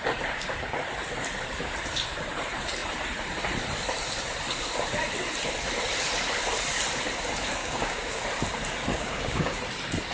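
Heavy rain pouring down on a street and parked cars: a steady, dense hiss, with a few sharper knocks near the end.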